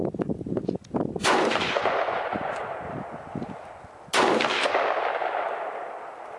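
Two shots from a Smith & Wesson M&P15 Sport AR-15 rifle, about three seconds apart, each a loud crack that fades away in a long echo. A quick patter of light clicks comes before the first shot.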